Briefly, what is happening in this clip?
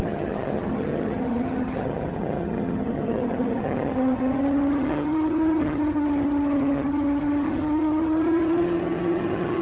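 Honda CB650R's inline-four engine pulling under hard throttle, its pitch rising and falling with the revs as the bike accelerates and rolls off. There are a few sudden steps down in pitch.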